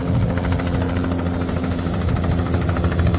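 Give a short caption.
Bell 206 JetRanger helicopter flying a low display: the steady beat of its two-bladed main rotor together with the turbine engine.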